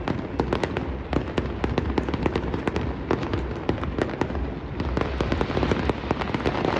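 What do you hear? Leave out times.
A dense fireworks barrage.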